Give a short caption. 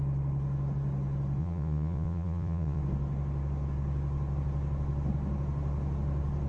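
Steady drone of a KiHa 261 series diesel railcar's engine and running gear, heard inside the passenger cabin as the train runs at reduced speed.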